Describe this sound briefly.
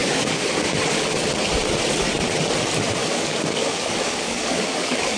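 Heavy rain falling onto shallow floodwater: a steady hiss dotted with many small drop splashes.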